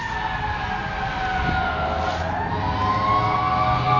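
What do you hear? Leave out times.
Fire truck siren wailing.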